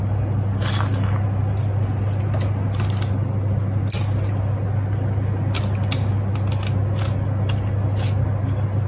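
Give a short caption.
Small scattered clicks and light rustles of walnut pieces being picked by hand from a ceramic plate and dropped onto brownie batter.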